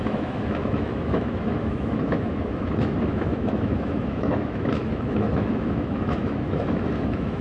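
Dense crackle and popping of many distant firecrackers and fireworks across a city, a steady rumble with louder single bangs standing out now and then.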